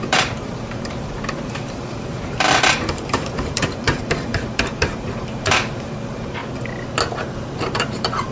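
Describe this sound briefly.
Small Phillips screwdriver backing out the spring-loaded screws of a graphics card's GPU heatsink bracket.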